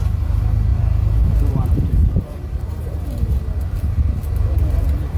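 A steady low rumble with faint, indistinct voices of people nearby talking.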